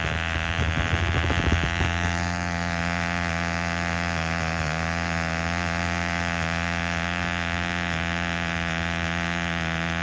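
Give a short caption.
Davies Charlton 1 cc compression-ignition (diesel) model aircraft engine running steadily with its propeller spinning.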